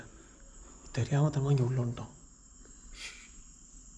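Crickets trilling, a steady high-pitched whine that carries on under a man's voice speaking briefly in the middle, with a short hiss near the end.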